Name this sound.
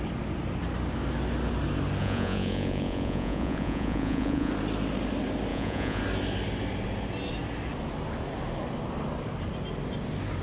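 wind noise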